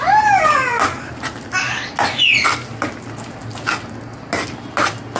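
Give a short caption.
A baby's high, playful squeals, several arching calls, over a steel ladle scraping and clinking against a metal kadhai as thick gravy is stirred. The squeals are play, not crying.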